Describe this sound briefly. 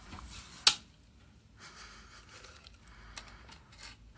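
Light scrapes and clicks of a nail file pushed under a door and rubbed against the metal threshold strip as a cat paws at it.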